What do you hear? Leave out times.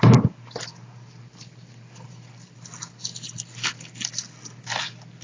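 Craft handling sounds: ribbon and paper rustling.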